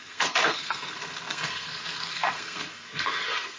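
Automatic roller door on a model railway engine shed closing under DCC control: two sharp clicks about half a second in, then a faint mechanical whirr with a few soft ticks as the door runs down.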